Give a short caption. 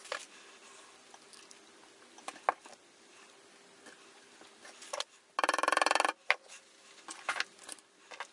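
Light clicks and taps of small glass and metal parts being handled and fitted on an instrument's dial bezel, scattered irregularly.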